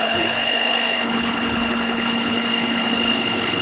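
Electric hand mixer running steadily at low speed with a constant motor whine, its twin beaters whipping an ice cream base of whipped cream, condensed milk and orange essence in a steel bowl.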